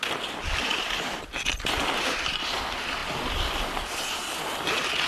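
Skis sliding over groomed, packed snow with a steady hiss, and a few dull thumps of wind and handling on the microphone.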